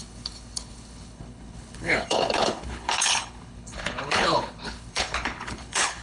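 A spoon scraping and knocking against a bowl as a salt and white pepper blend is emptied into a storage container. The sharp clinks come mostly in the second half.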